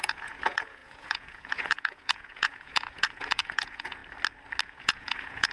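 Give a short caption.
Mountain bike clattering and rattling over a rough dirt trail, with rapid, irregular sharp clicks throughout.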